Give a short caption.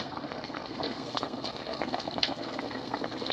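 A pot of sinigang (tamarind fish soup with eggplant) bubbling at a rolling boil, a steady crackling bubble with many small pops.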